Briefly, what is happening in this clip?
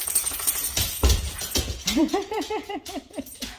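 Two dogs scuffling in play on a hard wooden floor.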